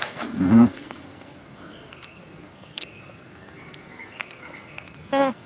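A boy's voice making two short sounds without words, about half a second in and again near the end. Between them is a quiet stretch with a few faint clicks.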